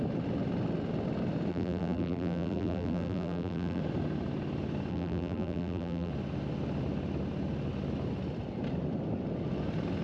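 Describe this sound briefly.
Motorcycle engine running at road speed with wind rushing over the microphone, the engine pitch rising and falling a little as the bike takes the curves.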